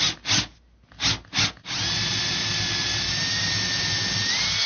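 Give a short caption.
Milwaukee cordless drill boring a hole into a wooden mounting block. A few short trigger pulls come first.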